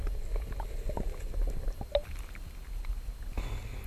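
Muffled underwater sound of a river, heard through a GoPro's waterproof housing held under the surface: a low rumble with scattered small clicks and ticks. A brief wash of noise comes near the end as the camera comes back up out of the water.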